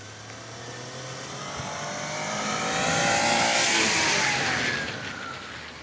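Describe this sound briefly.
A car drives past through water on a flooded road.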